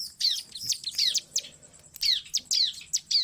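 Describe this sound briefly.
Bar-winged prinia (ciblek) singing.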